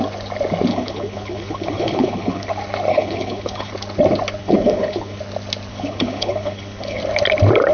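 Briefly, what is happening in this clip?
Muffled underwater water sounds picked up by a camera held below the surface.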